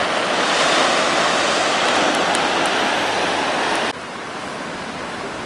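Steady rushing outdoor noise, then an abrupt drop to a quieter, even hiss about four seconds in.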